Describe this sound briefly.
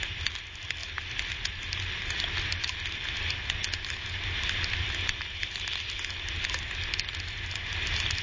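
Rain and road spray crackling against a GoPro Hero4 camera housing while riding a Yamaha T-Max 530 maxi-scooter on a wet road, over a steady hiss and a low rumble.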